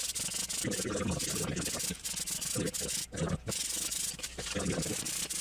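Metal heatsink base being lapped by hand on 180-grit sandpaper over a glass plate: a rasping rub in repeated back-and-forth strokes. The coarse grit is grinding the uneven base flat so it will make proper contact with the CPU.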